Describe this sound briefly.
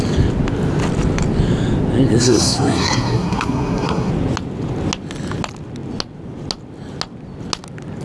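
Rock hammer striking a concretion, splitting it open to look for a fossil crab inside.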